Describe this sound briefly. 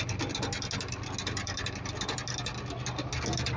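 Fast, irregular mechanical clicking and crackling over the steady low hum of an idling engine.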